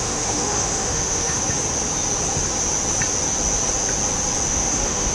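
Steady high-pitched insect drone from the summer forest, unbroken throughout, with a few faint short ticks in the background.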